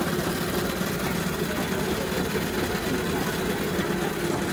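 A running engine or motor droning steadily with a constant low hum.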